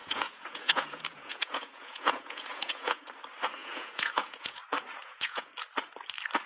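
Crunchy refrozen shaved ice dusted with matcha powder being chewed in big bites: a dense, irregular run of sharp cracks and crackles.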